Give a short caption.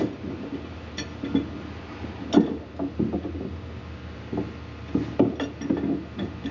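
Irregular clinks and knocks of hand tools and metal fittings being worked on the fuel tank's mounting bolts, over a steady low hum.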